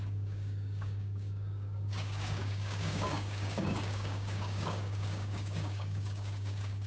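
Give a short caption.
Dishes clinking and knocking during hand washing-up.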